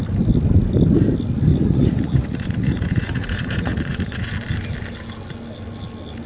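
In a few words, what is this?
fishing reel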